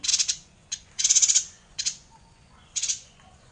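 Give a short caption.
Yuhina calling.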